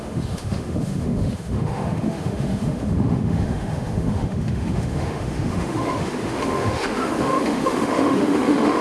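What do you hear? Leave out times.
Small-gauge live-steam locomotive hauling ride-on passenger cars along the track.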